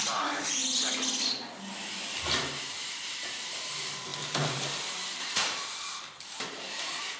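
FTC competition robots' electric drive motors whirring as the robots drive and turn on the field, with several sharp knocks and clatter as they bump game pieces.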